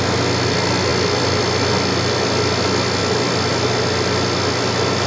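Window-type air conditioner compressor running with a steady, noisy hum. It is running again after its thermal overload switch was adjusted and its sensor cleaned.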